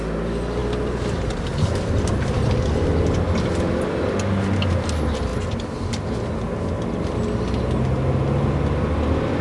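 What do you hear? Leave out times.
Inside a moving car: engine hum and road noise, with wind coming through an open window.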